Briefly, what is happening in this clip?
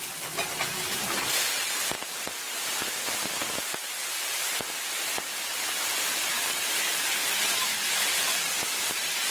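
Bean sprouts and egg sizzling on a large flat steel pan, with two metal spatulas scraping and clicking against the pan as they are tossed. A steady frying hiss runs throughout, broken by frequent short clicks.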